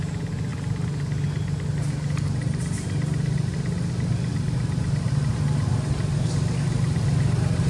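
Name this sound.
vehicle engine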